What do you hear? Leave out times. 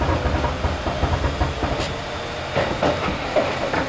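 Kintetsu 2800 series electric train heard from inside a car while running: a steady low rumble with a faint whine that climbs in pitch, and sharp clicks of the wheels over rail joints.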